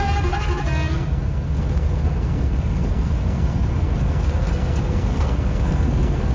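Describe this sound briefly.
Bus engine running steadily under way, with road and cab noise, heard from inside the driver's cab.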